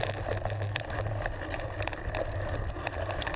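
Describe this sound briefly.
Mountain bike ridden fast down a dirt trail: a constant wind rumble on the camera microphone with the tyres rolling over the dirt and many small knocks and rattles from the bike over bumps.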